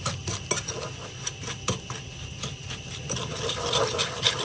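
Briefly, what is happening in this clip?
Wire balloon whisk beating egg yolks, sugar and starch for pastry cream in a bowl.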